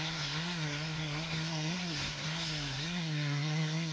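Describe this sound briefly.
Suzuki RM250 two-stroke dirt bike engine revving hard, its pitch rising and falling with the throttle.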